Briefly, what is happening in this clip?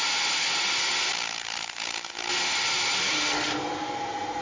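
Metal lathe turning a metal bar, the tool taking cuts with a loud hissing cutting noise.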